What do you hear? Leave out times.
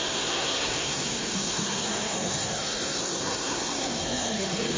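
Candy prize vending machine's pick-up head working as it lifts from the lollipop pile: a steady, loud rushing noise like a blower, with a thin high whine over it.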